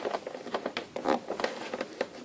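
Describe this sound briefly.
Power cable being fed by hand into the cord-storage hole in the base of a Moulinex i-Companion XL kitchen robot: irregular clicks, taps and rubbing of the cable and fingers against the plastic base.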